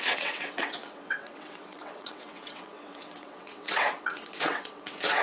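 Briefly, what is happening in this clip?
Kitchen knife chopping cabbage and leafy greens on a wooden cutting board.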